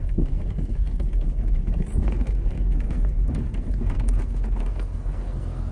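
Car driving slowly along a rough dirt track: a steady low rumble of engine and tyres, with frequent small knocks and rattles as it goes over bumps.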